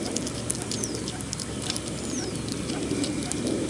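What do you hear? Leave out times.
European hedgehog eating meat from a dish, chewing and smacking noisily in a steady run of short wet clicks. A few faint bird whistles sound in the background.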